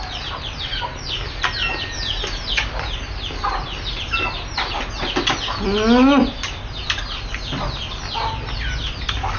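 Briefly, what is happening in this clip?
Chicks peeping steadily in many short, high, falling chirps, with hens clucking among them.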